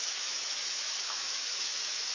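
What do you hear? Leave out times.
A steady, loud hiss that starts suddenly and does not vary, strongest high up.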